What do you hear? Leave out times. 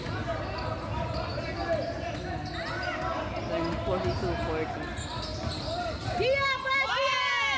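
A basketball bouncing on a hardwood gym floor during a game, amid steady chatter and calls from players and spectators, echoing in the large hall.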